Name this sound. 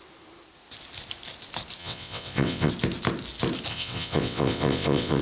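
knife cutting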